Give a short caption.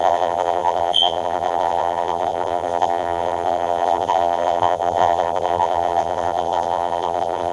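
Underwater ambience sound loop from a tablet live-wallpaper app.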